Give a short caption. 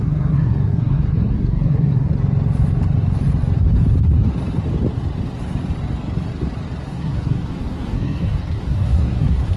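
A parked Mini Cooper Convertible's engine idling with a steady low hum.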